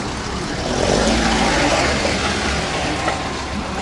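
Vehicle and traffic noise in a busy car park: a steady rushing noise with a low rumble, growing a little louder about a second in.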